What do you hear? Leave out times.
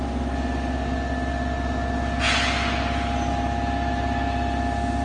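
Steady mechanical hum of a pulley test rig pulling a wire rope around a 916 mm three-sheave conductor stringing pulley held at a 75 kN (7.5 t) working load.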